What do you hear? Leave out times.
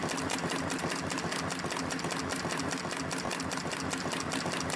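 YHM FB-220 CNC wire forming machine running at production speed, its forming slides and cutter making a rapid, steady mechanical clatter.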